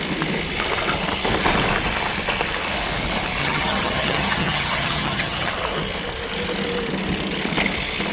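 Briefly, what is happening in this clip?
Mountain bike rolling down a dirt singletrack.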